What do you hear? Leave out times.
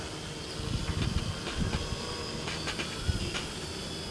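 F450 quadcopter's brushless motors and propellers whining, the pitch rising and falling as the throttle changes.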